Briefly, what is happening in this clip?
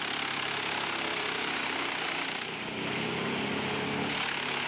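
Truck-mounted wood chipper running under load as a crane grapple feeds it branches and brush: a loud, continuous engine and chipping noise.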